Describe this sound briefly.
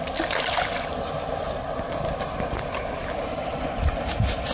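A hooked rohu splashing and thrashing at the water's surface.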